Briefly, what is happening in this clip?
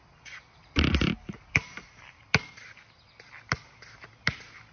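A basketball striking an outdoor asphalt court.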